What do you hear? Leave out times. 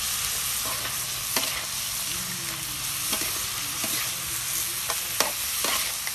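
Vegetables and aromatics frying in oil in a steel wok over an open fire: a steady sizzle.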